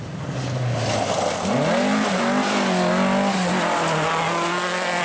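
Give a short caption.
Rally cars, among them a Subaru Impreza, driven flat out past the camera one after another on a gravel stage. The engines rev up and drop back through gear changes, and the tyres scrabble over loose gravel. There are about three passes.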